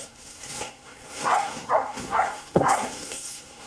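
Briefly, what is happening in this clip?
A cardboard box and plastic bag wrapping rustle and scrape as a motorcycle seat is pulled out and the box lifted.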